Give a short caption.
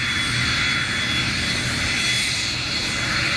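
Cessna Citation II business jet's twin turbofan engines at taxi power: a steady high whine over a hiss, with a low rumble underneath.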